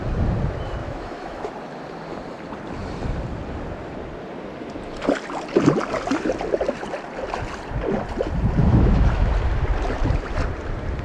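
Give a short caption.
Wind buffeting the microphone over the rush of river water.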